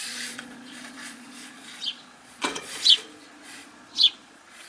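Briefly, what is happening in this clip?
Pencil scratching across drawing paper in quick sketching strokes.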